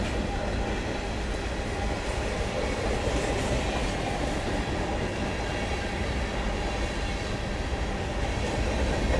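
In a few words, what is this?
freight train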